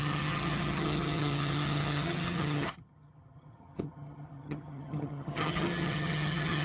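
Cordless DeWalt drill with a quarter-inch bit drilling out a speaker-mounting rivet in a car door panel: one steady run that stops about three seconds in, a click, then a second shorter run near the end.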